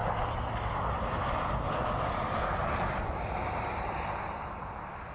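Jet airliner's engines on the runway, a steady roar that slowly fades as the aircraft moves away, with wind buffeting the microphone underneath.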